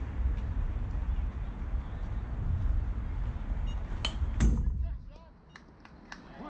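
A steady low rumble, then about four seconds in two sharp cracks close together, the louder second one the pop of a pitched baseball into the catcher's mitt; after it the rumble drops away.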